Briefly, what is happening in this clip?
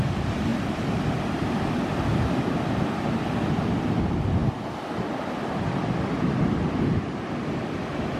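Ocean surf breaking and washing up a sandy beach in a continuous rushing wash, with wind buffeting the microphone as a low rumble.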